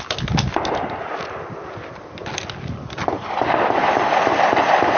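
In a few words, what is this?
spray can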